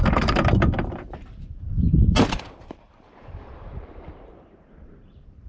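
A shotgun fires once, about two seconds in, and the report fades away over the next couple of seconds. Before it comes a second or so of rustling and clatter as the gun is snatched up.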